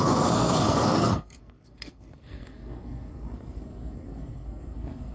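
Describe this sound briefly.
Propane roofing torch burning with a loud, steady roar as it heats the underside of a torch-on cap sheet roll.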